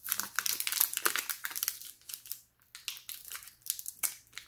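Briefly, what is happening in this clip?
A trading card pack's wrapper being torn open and crinkled by hand.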